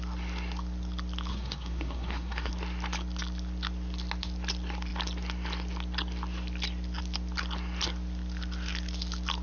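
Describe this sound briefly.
Close-miked chewing and crunching of soy-glazed fried chicken.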